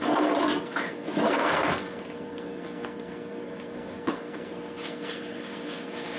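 Two loud scrapes about a second apart, like a wooden chair dragged on a tile floor, then a single light click, over a faint steady hum.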